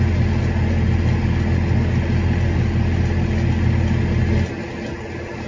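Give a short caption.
Stick (shielded metal arc) welding with a 7018 rod on steel pipe: the arc sizzles steadily over the steady hum of an engine running.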